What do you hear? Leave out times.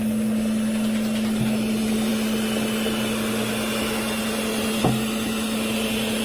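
Electric stand mixer's motor running steadily, spinning a perforated beer can as a homemade cotton-candy spinner.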